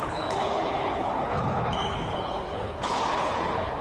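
Badminton hall ambience: indistinct voices in a large room, with a few short shoe squeaks on the wooden court floor and scattered thuds.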